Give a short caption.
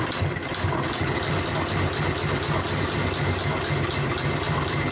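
Sutton outsole stitching machine.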